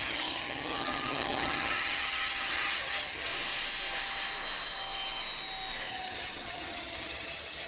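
Twin turboprop engines of a Dornier Do 228 passing low on its landing approach: a steady rushing engine noise with a thin whine that slowly falls in pitch as the aircraft goes by.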